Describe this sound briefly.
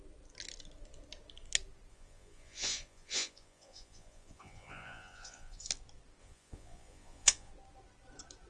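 Scattered small clicks and scratchy rubs of fingers and a small metal tool working the laptop LCD panel's screen cable connector loose.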